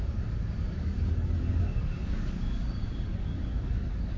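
Steady road-traffic rumble along a busy city main road, with a few faint high tones around the middle.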